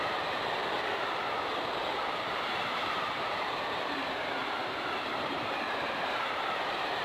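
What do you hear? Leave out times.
Freight train drawn by an electric locomotive rolling past close by: a loud, steady rush of wagon wheels on the rails.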